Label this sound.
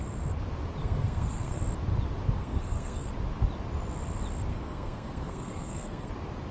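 wind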